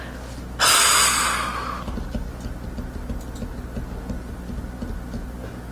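A person's sigh: one long exhale about half a second in, fading over about a second, after a short thump just before it. Faint clicks follow.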